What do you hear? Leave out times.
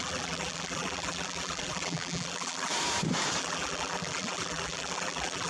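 A motor vehicle passing on the road: steady background hiss with a few faint knocks.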